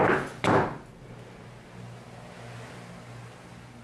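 Two sharp clacks about half a second apart, followed by a faint steady low hum.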